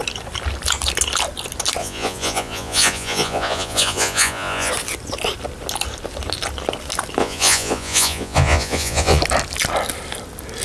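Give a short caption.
Close-miked eating: biting and chewing crispy honey-glazed fried chicken and chewy tteokbokki, with many sharp crunches and wet mouth clicks.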